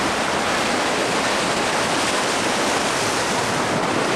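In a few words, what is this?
wind and sea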